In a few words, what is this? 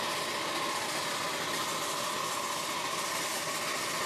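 steam locomotive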